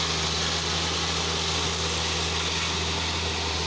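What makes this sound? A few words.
track machine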